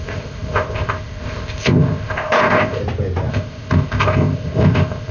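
Several knocks and bumps of something being handled, the loudest a sharp knock about two seconds in, with smaller ones after it.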